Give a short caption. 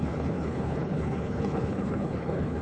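Steady cabin roar inside a Bombardier CRJ200 airliner in flight on approach: the rear-mounted turbofan engines and rushing airflow.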